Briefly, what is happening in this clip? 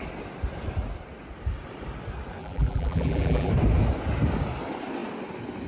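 Surf washing up on a sand beach, with wind buffeting the microphone in low gusts.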